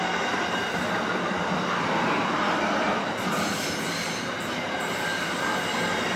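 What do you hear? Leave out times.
SCT Logistics container freight wagons rolling past at close range, with steady wheel-on-rail running noise and a thin high squeal from the wheels.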